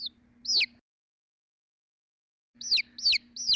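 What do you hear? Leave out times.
Chicks peeping: loud, high-pitched peeps that slide downward in pitch, in quick runs of two to five with brief gaps between runs. A few sharp clicks fall between the runs.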